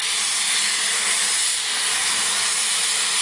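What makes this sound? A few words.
steam whistle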